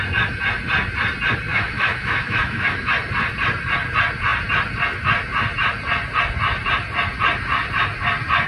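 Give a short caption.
Chuffing from an HO scale model steam locomotive's sound unit as it moves the work train, an even quick beat that grows slowly louder.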